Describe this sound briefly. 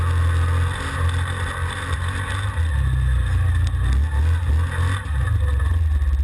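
An ATV's engine runs loud and close under riding load, its note rising and falling with the throttle.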